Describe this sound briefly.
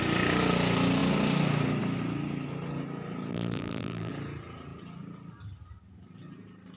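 A motor vehicle passing close by.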